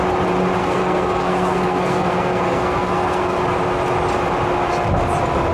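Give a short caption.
Running noise heard inside a Seibu 3000 series electric train car.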